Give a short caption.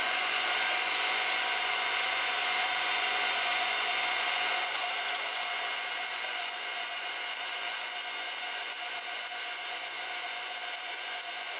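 A small oil centrifuge's electric motor spinning its bowl at full speed, having just come up to speed: a steady whine of several held tones.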